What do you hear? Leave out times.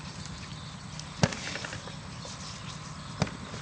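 Salted fish steaks being handled on a stainless steel tray: a few short, sharp knocks as pieces are set down on the metal.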